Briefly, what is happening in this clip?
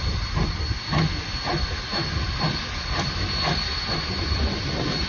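Small 0-4-0 saddle-tank steam locomotive working slowly toward the listener.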